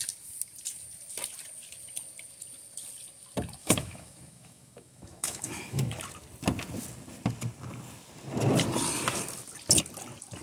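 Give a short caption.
A plastic kayak being boarded and paddled on the water: sharp knocks against the hull.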